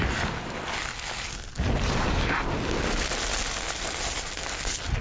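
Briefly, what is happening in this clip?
Bare feet crushing blocks of gym chalk and cornstarch in a tub of loose chalk powder.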